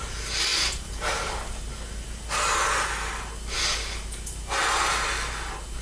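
A woman breathing hard while doing leg lifts: heavy, audible breaths in and out, about one every second or so.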